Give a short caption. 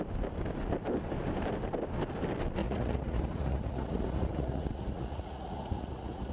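SGP E1 tram pulling away.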